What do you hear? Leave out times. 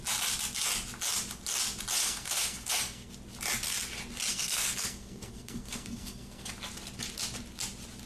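Hook-and-loop (Velcro) straps being ripped apart in quick, short, scratchy tears, in runs of several rips with brief pauses between.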